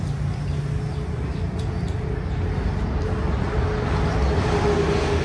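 Steady low engine rumble with a faint hum that grows louder through the middle and fades near the end; a few light clicks of chopsticks against bowls.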